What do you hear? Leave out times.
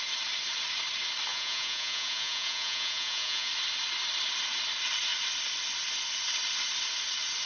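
Handheld gas torch burning with a steady hiss as it melts sterling silver in a crucible.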